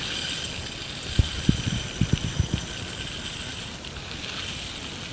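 Dry basmati rice poured into an empty stainless steel saucepan, the grains hissing on the metal, with a few light knocks of handling in the middle. The pouring thins out about four seconds in.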